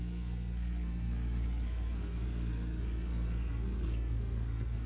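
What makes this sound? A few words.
car engine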